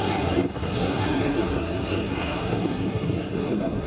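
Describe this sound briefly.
Airliner engines roaring as an aircraft passes.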